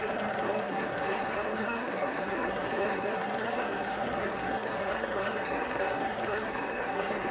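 South Bend metal lathe running steadily at about 300 RPM while a center drill in the tailstock drill chuck cuts a 60-degree chamfered center hole in the end of the spinning stock. An even mechanical hum with two held tones.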